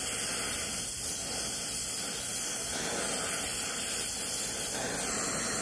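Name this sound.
torch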